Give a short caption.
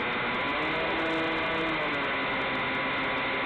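HobbyZone Stratocam's small electric motor and propeller whining, heard through the plane's onboard camera with wind rushing past.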